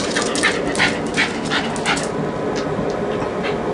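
Jack Russell terrier panting in quick breaths, about three a second, worked up after a bath; the breaths grow fainter after about two seconds.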